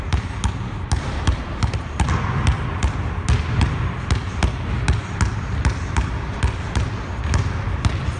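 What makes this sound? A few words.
basketball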